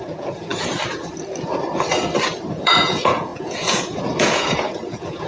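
A hand mixing flour into very soft cookie dough in a glass bowl: soft squishing and rubbing strokes, with a sharp clink on the glass bowl a little past the middle and a couple of lighter knocks after it.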